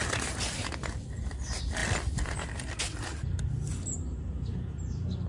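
Sand and small gravel pouring and scraping out of a tipping diecast toy dump-truck bed, a scratchy hiss with many small pebble clicks that thins out about two and a half seconds in. A steady low rumble runs underneath.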